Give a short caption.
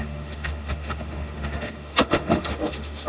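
Scattered metal clicks and light knocks of a Harken roller-furler drum and its link plates being handled and worked by hand, over a steady low hum.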